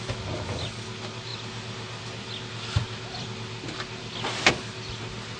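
Handling sounds from a video cable being worked into the ports at the back of a desktop computer: faint scraping, a short low knock about two and a half seconds in, and a sharp click a second and a half later as the plug goes in.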